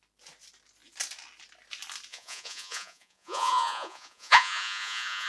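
Wrapping paper and tissue crinkling and tearing in short irregular rustles as a wrapped paperback is unwrapped by hand. About three and a half seconds in there is a brief high vocal squeak, and about a second later a sudden loud excited scream cuts in and runs on.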